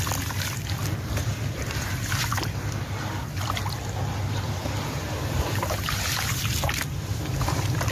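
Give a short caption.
Hands crumbling and rubbing wet sand-cement chunks over a basin of water: gritty crunching and scraping mixed with water sloshing and dripping, over a steady low rumble.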